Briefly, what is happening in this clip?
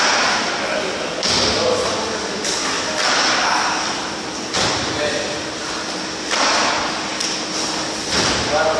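Feet landing on a wooden plyo box during repeated box jumps.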